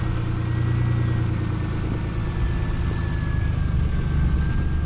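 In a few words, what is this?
car engine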